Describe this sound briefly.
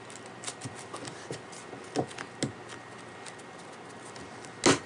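Wire soap cutter slicing bars from a soap loaf.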